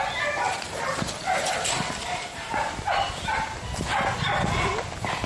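A dog giving a faint run of short, high whines or yips, about two a second, with scattered light clicks and knocks.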